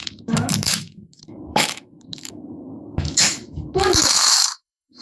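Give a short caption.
Plastic flip-top cap of an M&M's tube being worked and snapped open.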